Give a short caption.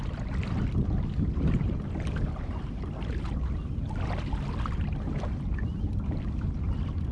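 Water sloshing and splashing against the hull of a pedal-driven fishing kayak moving across choppy sea, with a steady low rumble of wind on the microphone.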